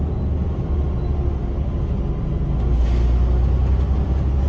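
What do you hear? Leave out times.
Scania single-deck bus engine heard from the rear seats, driven hard.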